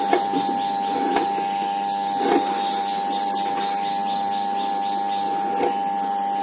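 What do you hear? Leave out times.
Light scratching of a pointed metal tool scoring vein lines into a green crepe paper leaf, in repeated short strokes with small clicks, over a steady background hum.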